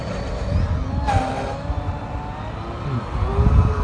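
Aquaholic electric RC speedboat's motor whining as it runs fast across the lake, the pitch rising and falling with the throttle through the turns, over a low wind rumble.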